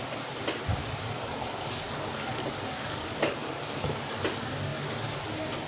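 Steel potato masher pressing boiled chickpeas into a thick masala in a kadhai, with a few light knocks of the masher against the pan over a steady sizzling hiss from the cooking gravy.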